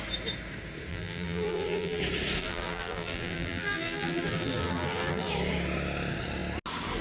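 A motor vehicle's engine running steadily, with a low hum.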